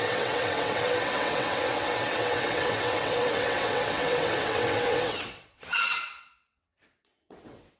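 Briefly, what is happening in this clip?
Cordless drill boring a 25 mm hole into wood with a Festool bit: the motor spins up.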